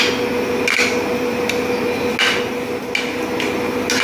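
Metal spoon stirring custard and chocolate sauce in a glass bowl, clinking sharply against the glass every second or so, with a short cluster of clinks near the end. A steady low hum runs underneath.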